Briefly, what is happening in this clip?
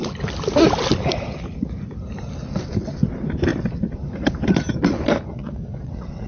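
Scattered knocks and scrapes of fishing gear and a landing net handled on an inflatable boat.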